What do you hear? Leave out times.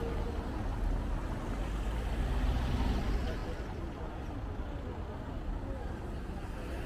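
Street traffic: cars driving over cobblestones, with several passing one after another over a steady low rumble. People's voices can be heard in the street.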